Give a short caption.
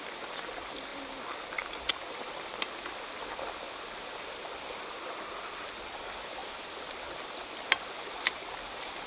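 Steady rush of a rocky forest stream mixed with a pot of soup bubbling at the boil, with scattered sharp clicks.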